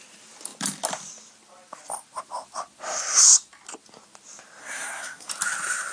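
Breathing and breathy mouth noises close to the microphone: a click about half a second in, a quick run of short ticks, a sharp puff of breath just before three and a half seconds in, then a long breathy hiss near the end.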